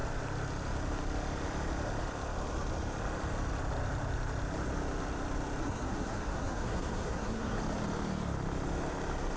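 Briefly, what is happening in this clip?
Motorcycle engine running under way, with steady wind and road noise. The engine pitch rises and falls a few times as the speed changes.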